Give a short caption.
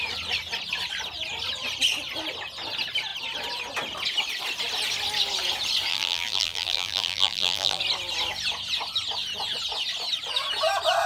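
A cage full of young chicks peeping nonstop, a dense chorus of short high-pitched cheeps.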